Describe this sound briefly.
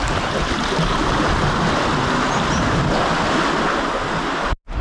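Steady rushing water with a low rumble beneath it.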